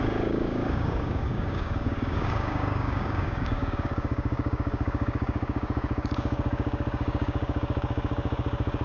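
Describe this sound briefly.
Adventure motorcycle engine running steadily while riding a dirt track, with the tyres crunching over dirt and gravel.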